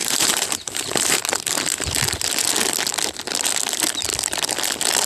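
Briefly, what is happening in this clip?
Clear plastic bags crinkling and rustling as they are handled, in bouts with a couple of short pauses.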